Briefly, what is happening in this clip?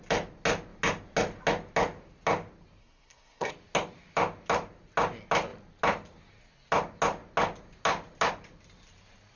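Hammer blows driving an expansion bolt into a concrete wall.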